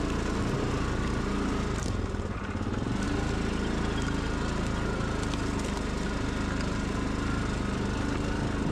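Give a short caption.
Tractor engine running steadily while driving along.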